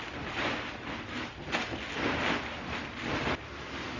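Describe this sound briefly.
Plastic rustling and crinkling in irregular swells as poly-mailer packages are handled and pushed into a large plastic sack.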